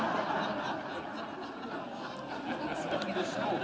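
A congregation laughing and murmuring at a joke, a diffuse spread-out sound of many people with no single clear voice, easing off in the middle and picking up again near the end.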